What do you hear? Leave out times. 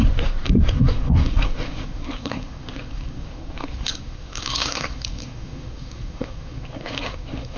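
Close-miked eating of breaded, fried mozzarella sticks: crunching bites into the crisp crust and wet chewing, with many small crackles.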